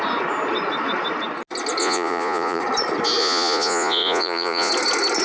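Small songbirds calling and singing: short runs of high repeated notes and several buzzy trills over a steady outdoor hiss. The sound cuts out briefly just under one and a half seconds in.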